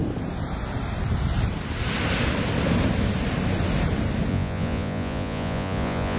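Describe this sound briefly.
Ocean surf breaking and washing up the shore, with wind buffeting the microphone.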